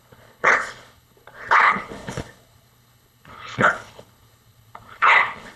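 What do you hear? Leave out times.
French bulldog barking.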